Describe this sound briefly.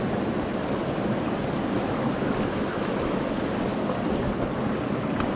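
Small rocky mountain creek running over stones: a steady rush of shallow flowing water.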